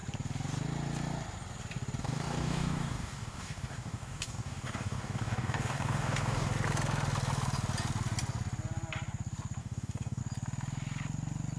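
Small motor scooter engine running steadily close by, its pitch rising and falling briefly about one and a half to two and a half seconds in.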